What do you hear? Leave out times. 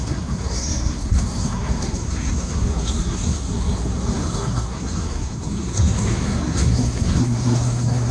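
Water trickling and splashing steadily as it drains through a homemade trickle-tower filter into an aquarium sump.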